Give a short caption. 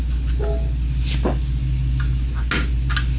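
Scattered sharp clicks and taps of plastic as a router's circuit board and antenna wires are handled and pressed back into its plastic case, over a steady low hum.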